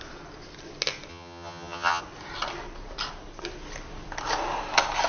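Light clicks and taps of a plastic diamond-painting drill tray being handled and set into a wooden tray holder, with a short rustle near the end.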